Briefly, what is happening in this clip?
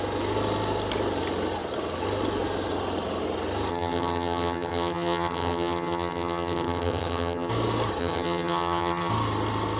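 Motorcycle engine running steadily on a dirt track.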